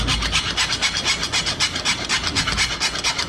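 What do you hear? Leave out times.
Hand sawing metal with a hacksaw blade, cutting through a seized shaft and bearing at the wheel hub of an AMF 82-30 vertical ball lift. It is a continuous back-and-forth rasp.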